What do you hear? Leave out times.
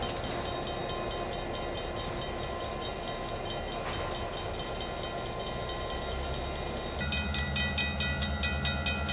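EMD GP9 diesel locomotive, its 16-cylinder 567 two-stroke engine running as it moves a cut of tank cars.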